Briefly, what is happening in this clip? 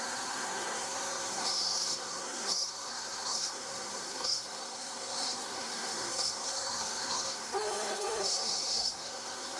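A CNC-mounted trim router spindle runs with an eighth-inch spiral bit, milling a pocket into a walnut blank, a steady high whine under the hiss of the dust-collection hose. The cutting noise swells and eases repeatedly as the bit passes through the wood.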